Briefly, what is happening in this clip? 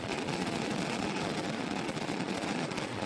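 A fireworks display: aerial shells and crackling bursts go off in a dense, unbroken barrage, very loud throughout.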